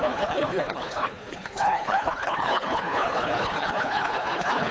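A steady murmur of many voices chattering, with snickers and chuckles of laughter mixed in.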